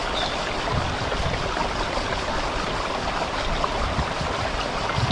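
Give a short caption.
Shallow stream running over stones and gravel, a steady rush of water.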